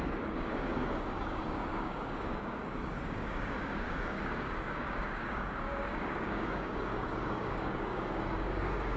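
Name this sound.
jet engine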